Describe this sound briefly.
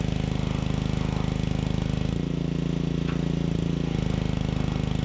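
Gas-engine pressure washer running with a steady, evenly pulsing drone.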